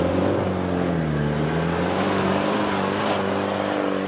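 Holden Colorado 4WD ute's engine revving unevenly under load as it climbs a rutted dirt track, its pitch rising and falling several times.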